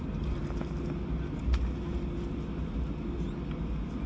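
Cabin noise of an Airbus A320 taxiing after landing: a steady low rumble from the idling engines and the wheels rolling on the taxiway, with a constant hum. A single knock sounds nearly two seconds in.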